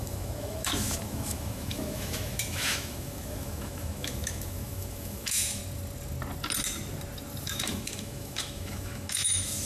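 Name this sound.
sizzling liquid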